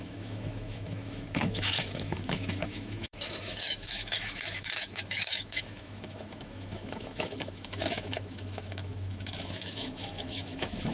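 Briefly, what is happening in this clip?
Scissors snipping paper and cardboard being handled on a tabletop: an irregular run of sharp snips, taps and rustles.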